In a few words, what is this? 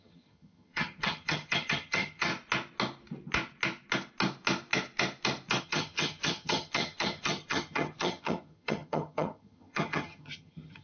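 mallet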